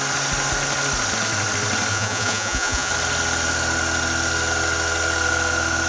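KitchenAid stand mixer motor running steadily on speed 2, driving the pasta roller attachment, with a steady whine over its hum. About three seconds in, the low hum changes and becomes steadier as the dough sheet passes through the rollers.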